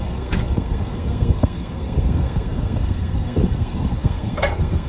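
Steady low rumble, with a light click about half a second in and a few faint knocks.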